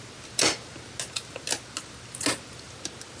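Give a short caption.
Foam adhesive dimensionals being peeled one by one off their paper backing sheet. Faint, scattered sharp ticks and crackles, about a dozen, at irregular intervals.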